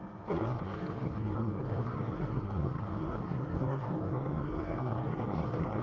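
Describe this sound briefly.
Steady car engine and road noise.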